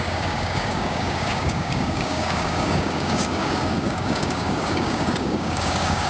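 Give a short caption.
Old Case tractor's engine running steadily while mowing brush.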